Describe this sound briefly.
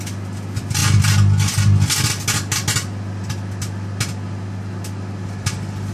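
Microwave oven running with a steady hum while the metal layer of a DVD-R disc inside arcs.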